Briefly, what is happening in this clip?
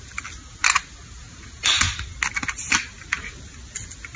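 Hard plastic makeup cases being handled and pulled apart: sharp, irregular clicks and taps, some in quick clusters, with light rubbing between them.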